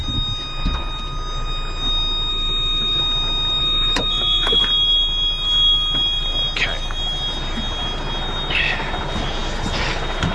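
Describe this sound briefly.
Diesel engine of a DAF recovery truck idling steadily, with long high steady tones over it and a few sharp clicks or knocks.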